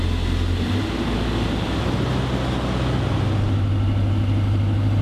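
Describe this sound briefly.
Toyota Previa's mid-mounted four-cylinder engine running just after start-up, a steady low drone that shifts in pitch a few times.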